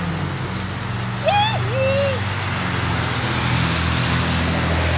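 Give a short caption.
A motor vehicle's engine runs close by with a low hum.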